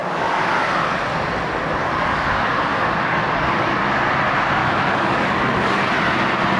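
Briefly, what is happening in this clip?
Airbus A320 jet engines at go-around thrust as the airliner aborts its landing and climbs away.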